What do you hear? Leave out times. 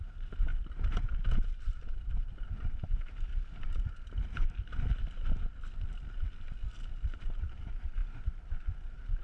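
Mountain bike descending a rough dirt trail at speed: wind buffeting the camera microphone and a continuous rumble of tyres over dirt and roots, with frequent knocks and rattles from the bike over bumps and a steady high buzz throughout.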